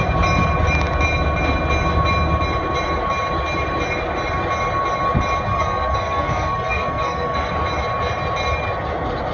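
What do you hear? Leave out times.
Illinois Central diesel switcher locomotive running as it moves off along the track.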